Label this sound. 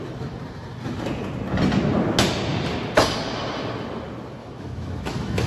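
skateboard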